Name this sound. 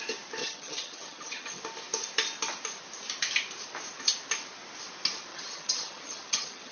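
mixing bowl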